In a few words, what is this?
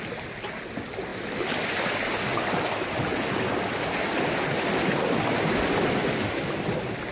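sea waves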